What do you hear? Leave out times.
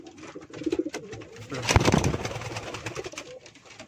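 Domestic pigeons cooing repeatedly in a small loft, broken by several loud bursts of rustling noise.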